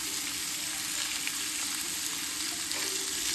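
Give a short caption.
Marinated beef steaks sizzling steadily as they pan-fry in a cast-iron skillet, with now and then the light scrape of metal tongs moving the meat.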